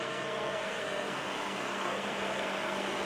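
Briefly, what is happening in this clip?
A motor vehicle's engine running steadily.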